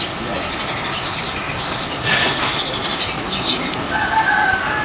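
Birds calling: scattered high chirps, with one longer held call about four seconds in.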